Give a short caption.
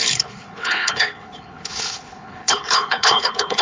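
Ratchet wrench clicking in quick runs of strokes with short pauses, tightening the nut on an exhaust hanger bracket.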